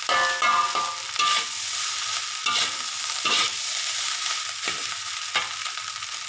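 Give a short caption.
Metal spatula scraping and knocking against a wok as fried rice is stir-fried, with many quick strokes over a continuous sizzle.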